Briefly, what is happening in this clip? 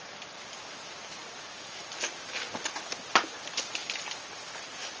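Four-week-old puppies shuffling and scrabbling on a puppy pad against their mother: faint, scattered rustles and soft clicks, a little sharper a few times.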